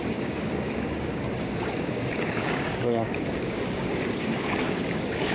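Small waves lapping and washing steadily against a concrete-block shoreline, with a brief voice about three seconds in.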